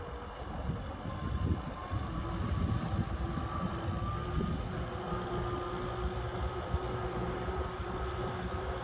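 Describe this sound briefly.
Kubota M6040SU tractor's diesel engine running steadily under load while plowing, with a high whine held over the engine note.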